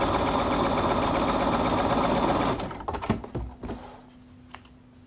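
Electric sewing machine stitching a seam through fabric and a paper foundation, running steadily for about three seconds and then stopping abruptly. A few faint clicks and rustles follow as the piece is handled.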